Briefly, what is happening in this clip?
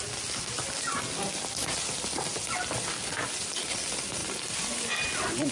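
Pork sizzling on a wire grill over an open wood fire, just turned over, with a steady hiss and a few sharp crackles and pops.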